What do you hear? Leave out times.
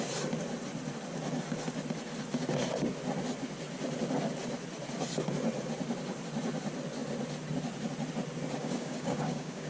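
Soft HB graphite pencil writing cursive on a journal page, scratching faintly and continuously with a few sharp clicks.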